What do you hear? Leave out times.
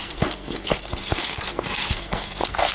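Thin balloon ice being bitten and crunched close to the microphone: a dense, continuous run of sharp cracks and crackles as pieces snap off and are chewed, with scraping of frosty ice inside the ice shell in between.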